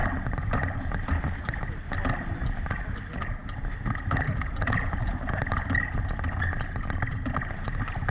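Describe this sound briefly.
Wind rushing over the microphone and water noise aboard a sailboat under way.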